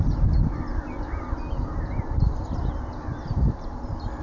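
Wind buffeting the microphone in uneven gusts, with birds chirping and calling in the background.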